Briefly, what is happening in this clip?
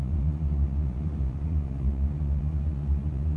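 Cabin noise of a jet airliner taking off and climbing: a loud, steady, deep rumble of engines at takeoff power and wheels on the runway.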